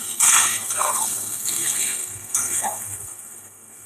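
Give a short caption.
Boiled chowmein noodles sizzling in a hot wok as a metal spatula stirs and tosses them.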